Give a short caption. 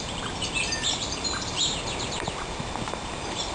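Small birds chirping and trilling in short repeated phrases over a steady background of outdoor noise.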